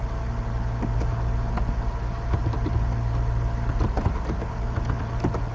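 Scattered computer keyboard clicks at an irregular pace over a steady low electrical hum on the microphone line.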